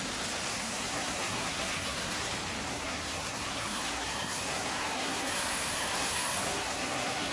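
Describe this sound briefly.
A freight train passing close by.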